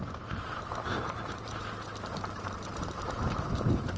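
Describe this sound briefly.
Suzuki DRZ400S dual-sport motorcycle coasting downhill on gravel with the engine off: tyres crunching over loose stones.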